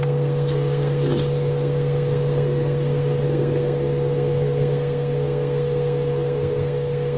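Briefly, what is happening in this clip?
Steady electrical hum.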